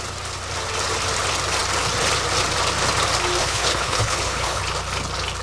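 Audience applauding, swelling about half a second in and easing off near the end.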